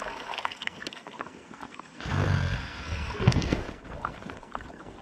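River water sloshing and splashing, with scattered clicks and knocks, louder for a stretch in the middle.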